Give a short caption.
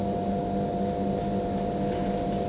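Steady mechanical room hum with several held tones.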